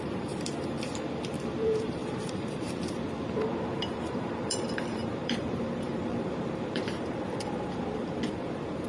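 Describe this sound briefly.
Chopsticks clicking and scraping against a ceramic plate while noodles are tossed and mixed.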